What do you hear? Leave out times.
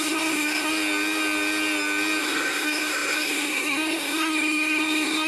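Small handheld rotary tool running with a steady whine that wavers slightly in pitch, its little wheel working over a freshly welded aluminium winch bracket.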